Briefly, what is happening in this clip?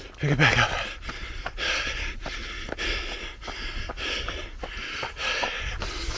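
A runner breathing hard and panting while climbing a steep trail, with steady footsteps on dirt and rock and a few louder low thumps.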